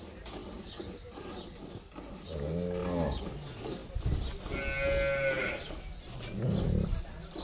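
Hand-milking a Gir cow: milk squirting from the teats into a steel pail of frothy milk in a steady rhythm. Cattle moo about three seconds in, and a second, higher-pitched call follows about five seconds in.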